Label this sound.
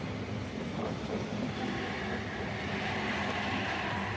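electric train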